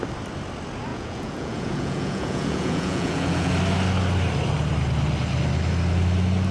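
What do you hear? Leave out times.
Loud rotor noise of a firefighting helicopter carrying a water bucket.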